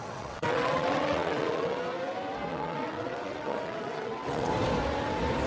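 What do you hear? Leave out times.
Formula One car engines revving high, their pitch climbing over and over as they accelerate through the gears.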